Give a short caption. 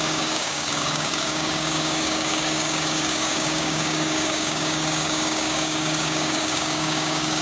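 Single-cylinder diesel engine of about 7 hp driving a grass chopper, running steadily with nothing being fed.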